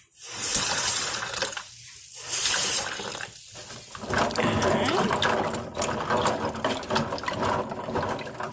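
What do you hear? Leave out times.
Water sloshing and splashing in a plastic container as a hand stirs and rubs raw jackfruit seeds in water and vinegar to wash them, the seeds clicking against each other.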